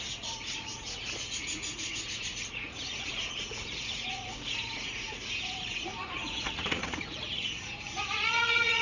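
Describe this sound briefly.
Pigeons flapping their wings as they land on and jostle around a hand to eat seed, over a steady background of bird chirping.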